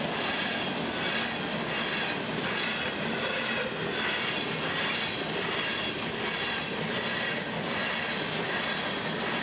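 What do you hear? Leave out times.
Empty coal train's hopper cars rolling past: steel wheels clicking rhythmically over the rail joints in a loud, steady clatter, with a steady high ringing above it.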